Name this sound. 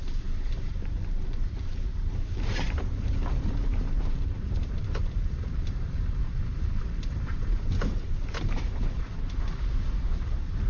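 car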